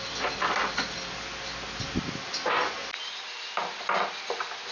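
Scattered light knocks and clinks of a steel pipe clamp and pine boards being handled and set in place on a workbench. The sharpest knock comes a little past three and a half seconds in, with a cluster of smaller ones near the end.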